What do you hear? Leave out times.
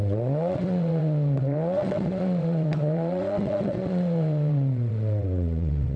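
2022 Subaru WRX's turbocharged 2.4-litre flat-four running through an ETS axle-back muffler delete with resonators. It idles steadily just after start-up.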